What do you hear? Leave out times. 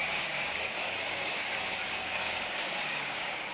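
Diesel truck engine revving repeatedly under heavy load as it hauls an overturned tanker truck with a steel cable, its pitch rising and falling with each rev.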